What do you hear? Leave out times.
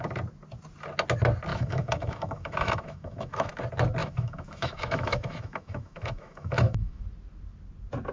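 Hands working on an EcoFlow smart distribution panel: irregular plastic clicks, snaps and knocks as wires are pulled out and pushed into lever-clamp terminal blocks.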